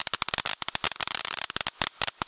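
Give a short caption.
Ground firework fountain burning.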